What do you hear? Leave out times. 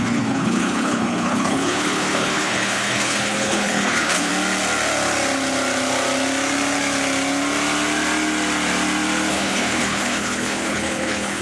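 Lifted Chevrolet Silverado mud truck on tractor tires running hard through a mud pit, its engine revving with the pitch rising and falling continuously as the throttle is worked. Mud and water are thrown up by the tyres throughout.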